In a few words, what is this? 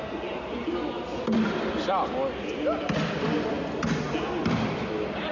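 cornhole bags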